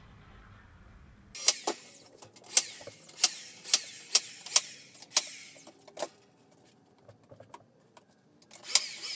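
Nail gun firing nails one after another, about two shots a second, fastening a strip of bender board to the edge of a plywood top. The shots come in two runs with a pause of a couple of seconds between them.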